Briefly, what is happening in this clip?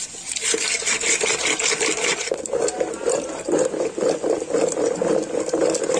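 Wooden dal ghutni churning yogurt, cream and sugar in a steel pot.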